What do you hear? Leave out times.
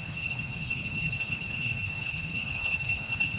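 Steady, unbroken high-pitched chorus of insects, with a low rumble underneath.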